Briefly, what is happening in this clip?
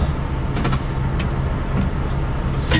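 A stationary diesel engine idling steadily.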